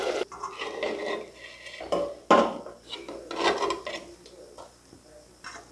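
A metal ladle scraping and knocking against an earthenware cooking pot in short, separate strokes as cooked chicken pieces are scooped out of oily gravy. A brief soft sizzle is heard first, stopping about half a second in.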